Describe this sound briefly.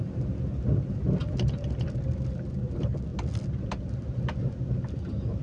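Car cabin interior while driving.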